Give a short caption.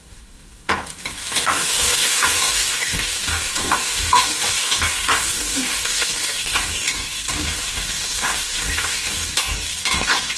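Whole spices, cashews and kasuri methi sizzling in hot ghee and oil in an aluminium pressure cooker, with a ladle scraping and clinking against the pot as they are stirred.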